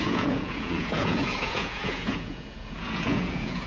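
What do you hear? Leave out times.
Remote-control car's motor whining, rising and falling in pitch in short surges as it speeds up and slows, with frequent knocks and clatters as the car drives and bumps about.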